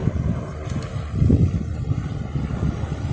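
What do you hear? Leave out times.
Joyance quadcopter cleaning drone's propellers running as it hovers low and descends to land, with uneven low rumbling gusts.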